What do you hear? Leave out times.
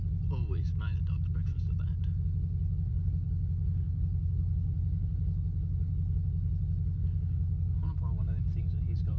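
A 4x4's engine idling steadily, heard from inside the cab as a constant low drone, with faint voices now and then.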